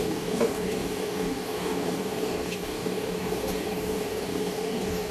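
A steady machine hum, even in pitch, with one sharp click a little under half a second in.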